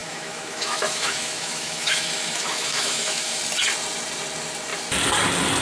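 Thick masala curry of stuffed bitter gourds sizzling in oil in a pan, cooked down to the point of being done. A steel spatula stirs and scrapes against the pan every second or so. The sizzle comes in about half a second in.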